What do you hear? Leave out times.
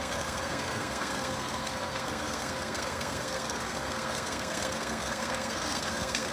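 Belt conveyor running steadily: a constant machine hum with a fixed whine from its drive, and crushed stone pouring off the head end of the belt.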